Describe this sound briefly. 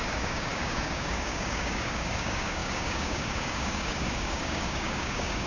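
Floodwater pouring over a concrete weir into churning white water: a loud, steady rush of falling water.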